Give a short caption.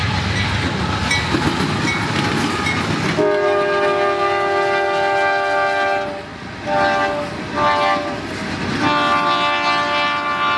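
A CSX freight locomotive's multi-chime air horn sounds a series of long and short blasts. Between blasts, the passing train's diesel engines and steel wheels on the rails run with a steady, loud rush.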